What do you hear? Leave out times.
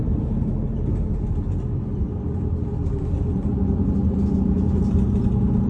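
Bus engine and road noise heard from inside the passenger cabin: a steady drone whose pitch steps down and back up a few times as the bus changes speed.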